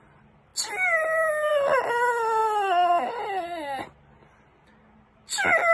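Two drawn-out, animal-like wailing calls, each wavering and sliding down in pitch. The first starts about half a second in and lasts about three seconds; the second begins about five seconds in.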